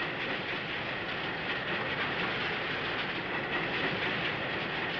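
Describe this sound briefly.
Hydraulic track tamping machine running, its tamping tines vibrating into the ballast under the sleepers: a steady, dense mechanical rattle.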